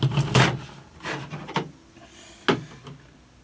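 Smith Corona Corsair Deluxe portable typewriter mechanism giving a few irregular clicks and clunks as it is worked by hand, the loudest about half a second in and another sharp one about two and a half seconds in.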